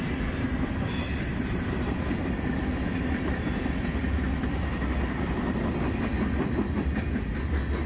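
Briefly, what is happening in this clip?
Freight cars of a long mixed manifest train rolling past at speed: a steady rumble and clatter of steel wheels on rail.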